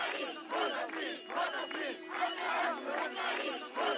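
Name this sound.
crowd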